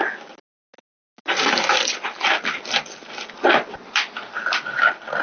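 Plastic bucket crackling and creaking in a run of irregular clicks and crunches as holes are melted through its wall with a heated wire rod and the bucket is turned in the hands. The sound cuts out for under a second about half a second in.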